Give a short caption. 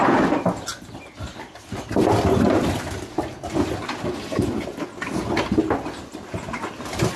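Pigs grunting and calling while crowding and feeding at a trough.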